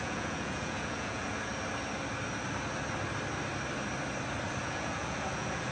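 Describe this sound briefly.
PVC cable extrusion line running: a steady machine drone with a low hum and a thin, steady high tone.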